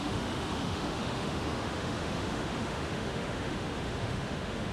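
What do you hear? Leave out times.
Sixteen Mile Creek in flood after heavy rain, rushing over rocks and falls as whitewater: a loud, steady rush of water.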